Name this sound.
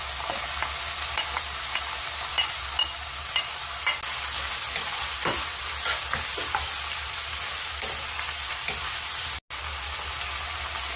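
stir-frying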